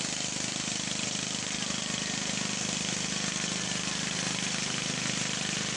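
Riding lawn mower's small engine running steadily while it tows a cart, with a fast, even beat.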